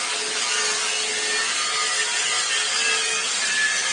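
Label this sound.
angle grinder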